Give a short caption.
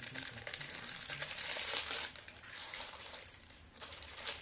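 Plastic wrapper of a Maggi instant-noodle packet crinkling and rustling in irregular bursts as it is handled and opened, with a few light metallic clinks against a steel plate.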